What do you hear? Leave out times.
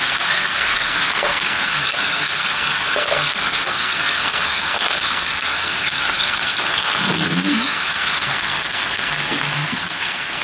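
Sliced duck roast and king oyster mushrooms sizzling on a hot griddle.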